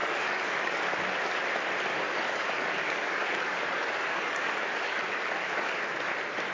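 Applause from a large audience, many people clapping at once in a steady, dense patter that eases off slightly near the end.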